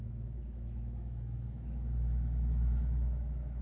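A steady low rumble with a faint hum, swelling a little for about a second past the middle.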